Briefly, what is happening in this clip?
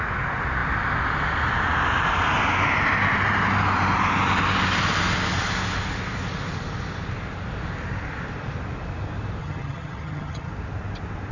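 Airbus A320 jet engines running at a distance as the airliner taxis and lines up on the runway, a steady jet noise.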